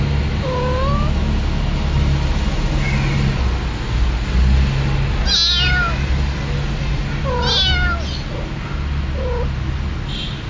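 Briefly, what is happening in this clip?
Kittens meowing: a handful of short, high-pitched meows.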